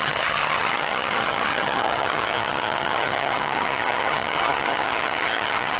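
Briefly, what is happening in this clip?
Model trains running on a layout: a steady rolling, whirring noise of metal wheels on track and small electric motors.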